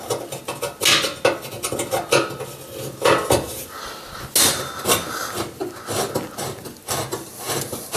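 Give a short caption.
Phillips screwdriver backing a screw out of the sheet-metal oven floor: irregular metallic clicks, clinks and scraping, with a few sharper knocks.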